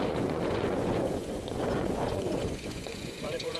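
Wind buffeting a helmet-mounted camera's microphone, mixed with mountain-bike tyres rumbling over a gravel trail. The noise is loudest at the start and eases off, and faint voices come in near the end.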